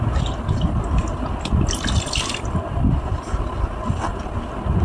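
A flat foam sponge, caked with scouring and laundry powder over thick bleach and handwash soap, is lifted and squeezed by gloved hands. It gives soft wet squishes and thuds, with crackling bursts about two seconds in and again near the end.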